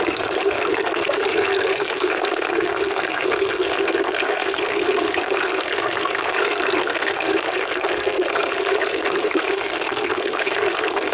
Soundscapes > Nature
Recorded with Zoom H5 in a forest in switzerland